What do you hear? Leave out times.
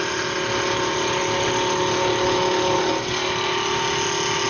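Roughing gouge cutting a spinning spindle blank on a wood lathe: a loud, continuous scraping hiss of shavings peeling off, over the steady hum of the running lathe.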